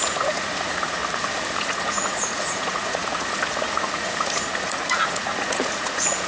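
Thick chicken and potato curry bubbling at a steady simmer in an iron wok, the gravy popping and blipping with many small pops; the curry is nearly done.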